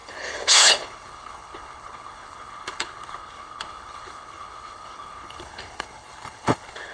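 A screwdriver working at the metal end cap of an electric trolling motor: a few light metallic clicks and taps, scattered several seconds apart. About a second in comes one short, loud rush of noise, the loudest sound here.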